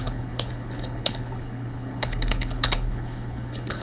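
Typing on a computer keyboard: faint, irregular key clicks at an uneven pace as a password is keyed in.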